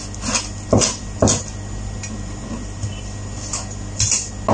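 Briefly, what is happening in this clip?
A cleaver chopping spring onions on a wooden cutting board.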